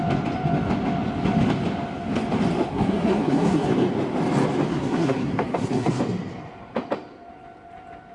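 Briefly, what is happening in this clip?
Japanese level-crossing alarm ringing steadily.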